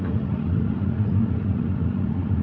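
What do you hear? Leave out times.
Excavator diesel engine running at a steady speed.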